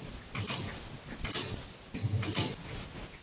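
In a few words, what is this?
click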